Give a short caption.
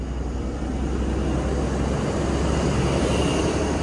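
Class 43 HST diesel power car running slowly into a station with a steady rumble.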